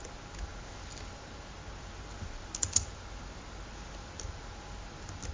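Soft clicks at a computer, a quick cluster of three or four just past the middle and single ones later, over a faint steady electrical hum.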